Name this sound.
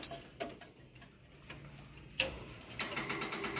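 lovebird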